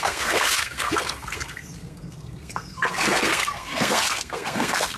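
Feet wading through shallow floodwater, splashing in repeated bursts, with a quieter stretch about halfway through.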